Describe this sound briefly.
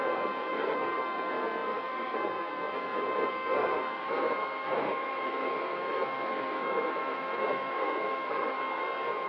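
DYS Fire 2206 brushless motor and propeller of an FPV flying wing in flight, heard from the onboard camera: a steady high whine over rushing wind noise, the pitch shifting slightly a couple of times with throttle.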